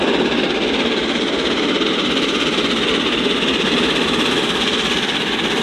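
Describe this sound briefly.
Steam locomotive 60163 Tornado, a three-cylinder A1 Pacific, working hard as it climbs a 1 in 89 gradient at the head of a train of coaches.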